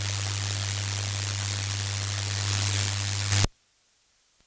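Steady electrical hiss with a strong low hum under it, typical of an open audio line or mixer channel with no voice on it. It cuts off suddenly about three and a half seconds in, with a short pop.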